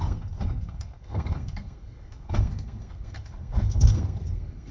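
Rex rabbits scrabbling and hopping about a wire-mesh cage: irregular clicking and rattling of claws on the wire, with a few dull thumps, the loudest about four seconds in.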